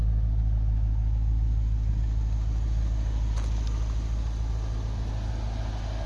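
Stock 2002 Chevrolet Corvette C5's 5.7-litre LS1 V8 idling steadily through its factory exhaust, a low, even rumble.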